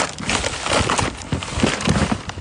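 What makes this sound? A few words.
plastic bag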